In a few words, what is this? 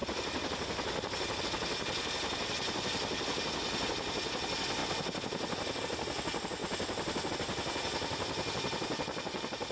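engine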